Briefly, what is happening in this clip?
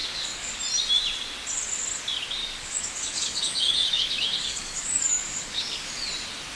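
Small birds chirping and twittering faintly, in many short high-pitched calls and quick trills scattered throughout.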